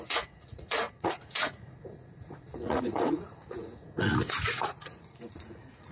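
Irregular metal clinks and knocks in an engine bay, from tools and the engine hoist's chain against engine parts as the engine is worked loose for removal.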